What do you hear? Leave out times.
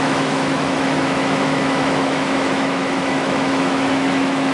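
Steady mechanical drone of running machinery, an even loud noise with a constant low hum through it.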